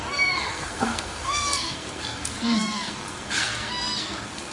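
Newborn kittens mewing in a basket: about four short, high mews, each rising then falling in pitch, roughly one every second and a quarter.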